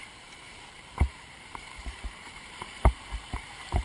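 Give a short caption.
Whitewater rapids rushing around a kayak, with many sharp splashes and knocks close to the boat.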